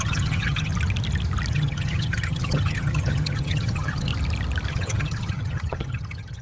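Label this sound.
creek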